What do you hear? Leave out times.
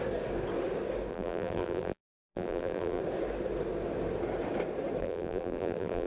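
Multihead food weigher with stainless-steel hoppers running.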